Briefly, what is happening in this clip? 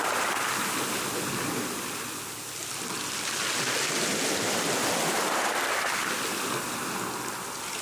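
Choppy sea wash.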